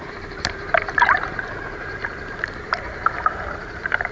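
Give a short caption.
Underwater sound picked up on a diver's camera.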